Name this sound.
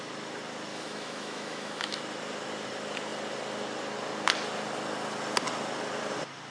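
catcher's mitt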